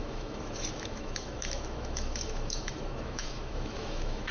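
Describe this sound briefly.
Shell of a giant red prawn crackling as it is peeled off by hand.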